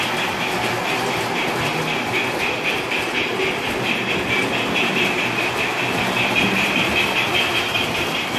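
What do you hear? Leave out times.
O-scale model trains running around the layout.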